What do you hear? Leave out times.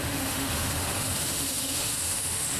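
Double-stack intermodal freight train, container-laden well cars rolling past at speed: a loud, steady rumble and clatter of steel wheels on rail.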